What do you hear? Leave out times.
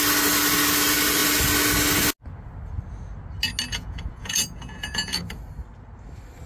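Oxy-acetylene torch flame hissing loudly and steadily with a low hum in it, heating a seized air-line fitting on a truck's engine air compressor to free it. It cuts off abruptly, and a few light metallic clicks of a wrench on the fitting follow.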